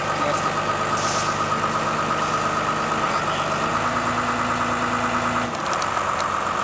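Diesel engine of a Komatsu D41E crawler bulldozer running steadily, its low note changing partway through and dropping out near the end.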